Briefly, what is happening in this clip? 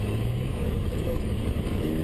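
BMW 320/6's straight-six engine under load, heard from inside the cabin over road and tyre rumble.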